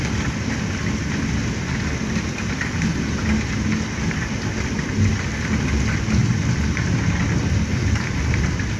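Rain falling steadily, with scattered drop ticks, over a low, continuous rumble of thunder.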